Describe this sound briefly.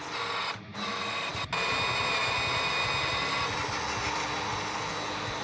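Milwaukee M18 FUEL cordless magnetic drill running with an annular cutter, giving a steady motor whine.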